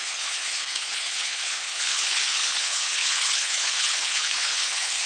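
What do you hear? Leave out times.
Steady rushing of a shallow rocky stream.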